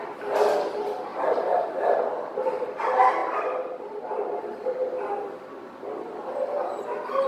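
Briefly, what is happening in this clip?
Shelter kennel din: dogs barking and yipping over one another without a break, echoing in the kennel room.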